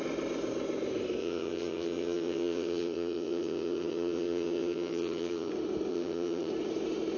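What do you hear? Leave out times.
Drive of a 1/14-scale radio-controlled Mercedes-Benz tipper truck running as it climbs a dirt slope.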